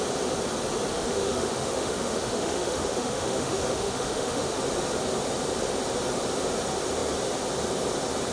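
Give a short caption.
Steady jet aircraft noise: a loud, unbroken drone of engines and rushing air, as heard from inside an aircraft flying with the formation.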